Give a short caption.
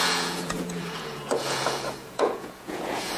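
Hand work on a steel parking brake cable and its clip at the lever bracket: scattered, irregular metallic clicks and clinks, a few of them sharp.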